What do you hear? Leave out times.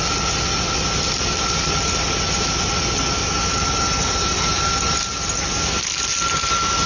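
A dog rustling through tall grass and weeds.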